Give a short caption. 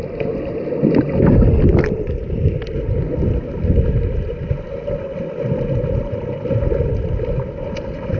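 Muffled underwater sound of seawater heard through an action camera's waterproof housing.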